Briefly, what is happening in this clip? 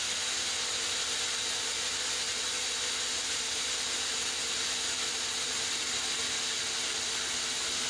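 Fickert 3000 large diamond disc saw cutting through a granite block: a loud, steady hissing grind with a few constant humming tones underneath.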